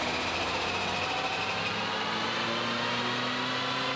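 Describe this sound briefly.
2022 Honda Civic Si's 1.5-litre turbocharged four-cylinder running on a chassis dyno during a pull, its pitch climbing slowly and steadily under load.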